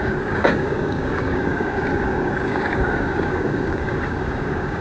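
Steady outdoor background noise with one sharp knock about half a second in.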